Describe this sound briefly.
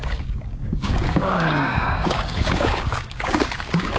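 Irregular splashing and sloshing at the surface beside a kayak as a hooked speckled trout thrashes and is grabbed by hand.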